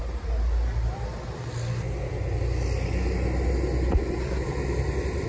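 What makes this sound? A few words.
rumble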